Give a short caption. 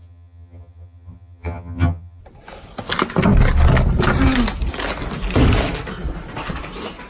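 Wooden interior door with a lever handle being opened.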